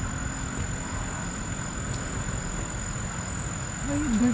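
A steady high-pitched trill of insects, with a low rumble underneath.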